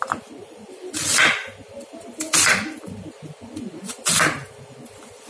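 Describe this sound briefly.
Serrated kitchen knife cutting through a peeled onion and knocking on a wooden cutting board.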